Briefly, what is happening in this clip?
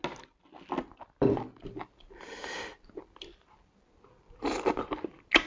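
Close-miked mouth sounds of someone eating a sauce-coated octopus tentacle.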